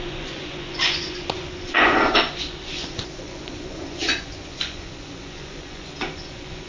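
Scattered clinks and knocks of a small stainless-steel mortar and pestle being handled and set down, the loudest a short cluster of knocks about one and a half seconds in, with a few lighter taps after it.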